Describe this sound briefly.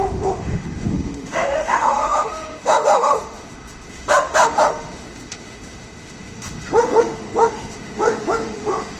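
A dog barking repeatedly, in about six short volleys of sharp barks with pauses between them.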